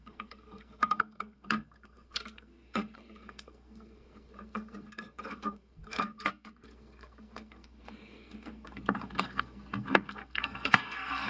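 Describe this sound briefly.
Small bolts, spacers and plastic knob nuts clicking and tapping against a clear acrylic router bit guard as they are threaded on by hand, in many separate light clicks.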